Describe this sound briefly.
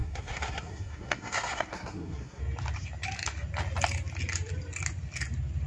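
A cat chewing crunchy snack sticks and crisps.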